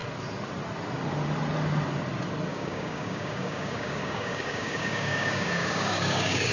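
A motor scooter's engine running as it approaches and passes close by, growing louder to a peak near the end, over a steady low background hum.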